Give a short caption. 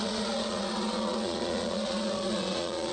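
Pro Stock 4x4 pulling truck's engine at full throttle under load while it drags the sled.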